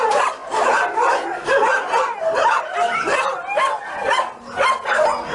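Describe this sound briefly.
Many shelter dogs barking and yipping at once in their kennel cages, the barks overlapping one another.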